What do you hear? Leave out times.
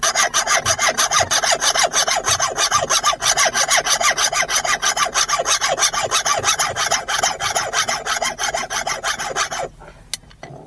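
Hand file rasping across a steel axe head in rapid, even back-and-forth strokes.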